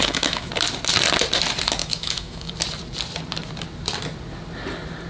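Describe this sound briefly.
Foil wrapper of a baseball card pack crinkling and tearing as it is pulled open and the cards are slid out.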